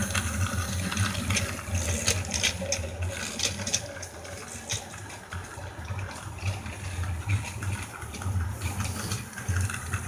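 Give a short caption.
Battery-powered toy freight train running round a loop of plastic track: a steady motor whir with the wheels rattling over the track joints.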